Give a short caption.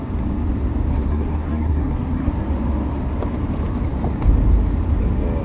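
Steady low rumble of a car's engine and road noise heard inside the cabin while it is driven.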